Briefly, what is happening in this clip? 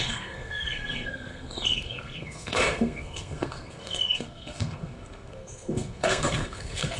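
Axe chopping firewood.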